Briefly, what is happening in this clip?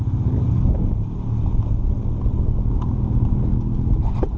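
Sport ATV engine running at low speed as the quad is manoeuvred on gravel.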